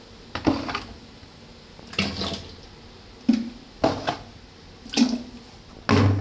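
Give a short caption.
Tamarind water being scooped with a mug from a basin and poured into steel pots.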